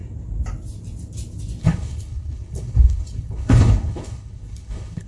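Scattered knocks and clunks of things being handled in a kitchen, about half a dozen, the loudest a sharp knock about three seconds in.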